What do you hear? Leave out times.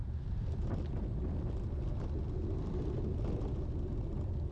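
Steady wind rushing over the microphone of a camera carried on a moving bicycle, with frequent short clicks and rattles as the bike rides over rough ground.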